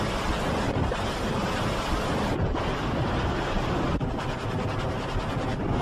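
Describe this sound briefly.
Loud, harsh, digitally distorted noise covering every pitch at once, with no clear tones and a few brief dips.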